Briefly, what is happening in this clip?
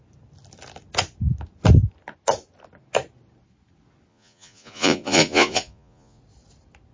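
Small plastic slime toppings (beads, sequins, glitter) rattling and clicking as they are handled and dropped into a glass tray of slime, in four short bursts of sharp clicks.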